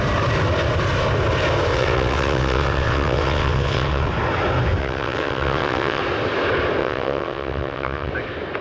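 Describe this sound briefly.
Jet airliner's engines as it passes.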